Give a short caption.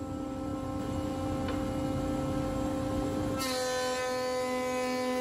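Planer-thicknesser running with a steady motor hum and whine.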